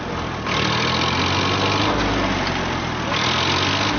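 Heavy diesel engine running steadily. A louder rushing noise joins it twice: for over a second starting just under a second in, and again briefly near the end.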